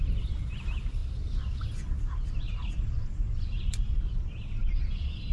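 Wind buffeting the microphone as a steady low rumble, with small birds chirping in short notes throughout. Just before the end a fishing rod swishes sharply through a cast.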